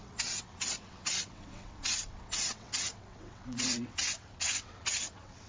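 Aerosol spray paint can hissing in short, quick bursts, about ten sprays at roughly two a second.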